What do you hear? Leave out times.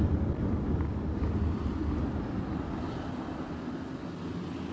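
Engine and road noise of a moving road vehicle heard from inside the cabin: a steady low rumble that slowly grows quieter.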